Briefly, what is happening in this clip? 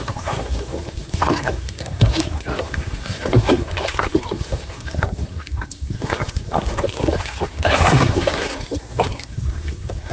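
Water splashing and knocking around a small boat, in irregular strokes, with wind rumbling on the microphone.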